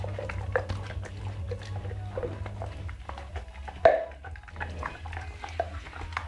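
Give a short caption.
American Pit Bull Terrier chewing and gnawing a meaty bone: irregular crunches and clicks of teeth on bone.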